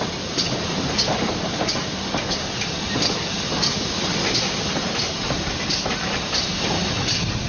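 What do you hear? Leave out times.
GWR Hall-class 4-6-0 steam locomotive heard from its footplate while moving slowly: a steady running rumble.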